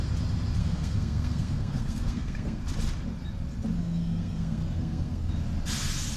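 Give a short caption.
Volvo 7000 city bus heard from inside the cabin.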